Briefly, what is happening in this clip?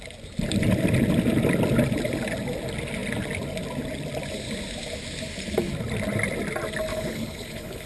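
Scuba diver breathing underwater through a regulator.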